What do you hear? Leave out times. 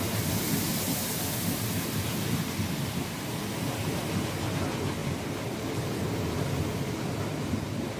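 Electric multiple-unit passenger train passing at speed right beside the platform: a loud, steady rush of air and rolling wheels.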